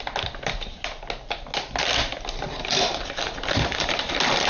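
Clear plastic bag crinkling and crackling as it is handled and pulled open, with sharper crackles about two and three seconds in.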